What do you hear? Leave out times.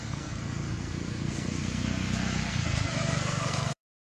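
Steady outdoor background rumble and hiss.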